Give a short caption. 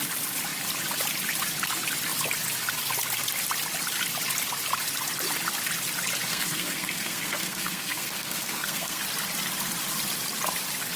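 Steady trickling of running water, with small scattered splashy ticks and no change in level.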